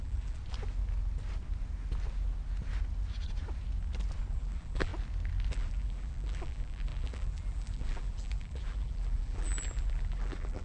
muddy path and already wet shoes, birds sing and flutter, river gull and hydro power plant from afar
Markovci, Slovenia, 15 November 2012, 15:51